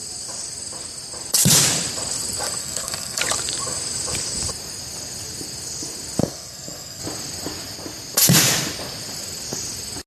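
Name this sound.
air rifle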